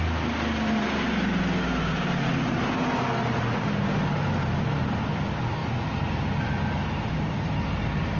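Chevrolet TrailBlazer engine on a chassis dyno, its pitch falling over the first two to three seconds as the revs come down after a full-throttle pull, then running on steadily.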